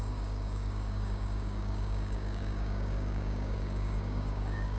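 Steady hum of the electric air-pump motors that aerate the fish tanks, running continuously.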